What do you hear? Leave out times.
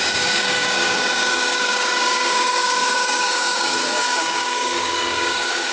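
Electric 450-size RC helicopter (HK 450 Pro TT) in flight: a steady high whine of motor and rotor blades whose pitch bends up and down as it manoeuvres.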